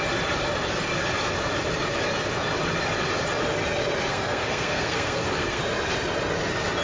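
Freight train of double-deck car-carrier wagons rolling steadily past, a continuous rumble of wheels on rail with a few faint clicks.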